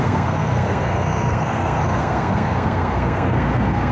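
Steady outdoor background noise with a low rumble and a faint, thin high tone above it.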